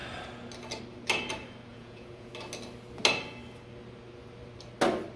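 Half-inch open-end steel wrench clinking against a carburetor mounting nut as it is worked and repositioned to tighten the nut: three sharp metallic clicks about two seconds apart, the middle one ringing briefly.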